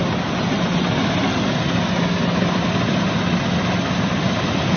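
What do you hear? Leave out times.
Gatra rice combine harvester running steadily as it harvests rice: an even, unbroken engine drone with a constant low hum.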